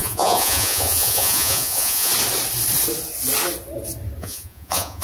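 Hands rustling and tossing chopped green fodder in a cattle manger. A few sharp clicks or knocks cut through it; the loudest comes about half a second in, and two more come near the end.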